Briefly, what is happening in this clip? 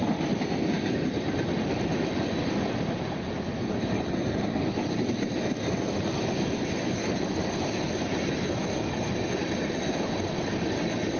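Freight train cars rolling past close by.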